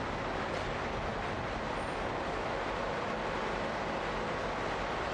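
Recycling-plant machinery running: a loud, continuous, even machine noise with no distinct strokes or changes.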